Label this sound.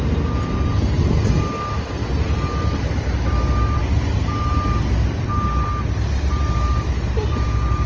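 backup alarm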